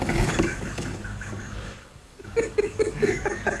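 A noisy clatter that fades over the first second or so, then a person laughing in a quick run of short, rhythmic bursts in the second half.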